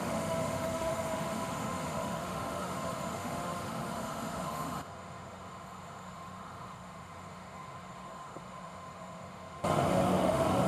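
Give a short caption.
Fendt 826 Vario tractor's six-cylinder diesel engine running under steady load while pulling a spading machine and precision seeder through a field, with a steady whine over the engine.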